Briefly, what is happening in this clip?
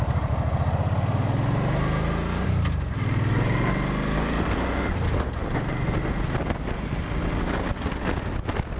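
Cruiser motorcycle under way with heavy wind rush on the microphone.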